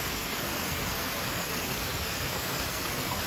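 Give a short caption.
Artificial rock waterfall splashing into a pond: a steady rush of falling water.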